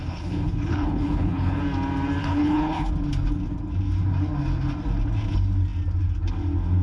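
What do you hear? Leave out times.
Rally car engine heard from inside the cabin, revving up and falling back again and again as the car accelerates and changes gear, over a steady hum.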